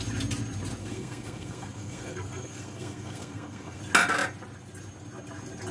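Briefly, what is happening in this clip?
Tap water running into a kitchen sink as vegetables are washed by hand, with scattered knocks and clinks of utensils.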